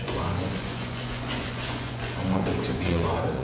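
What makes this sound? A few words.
paintbrush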